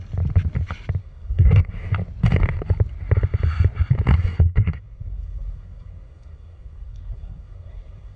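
Clattering bumps and knocks from a handheld action camera being carried and handled, for about five seconds, over a steady low rumble that then carries on alone.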